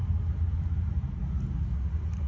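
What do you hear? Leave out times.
A steady low rumble throughout, with a few faint ticks.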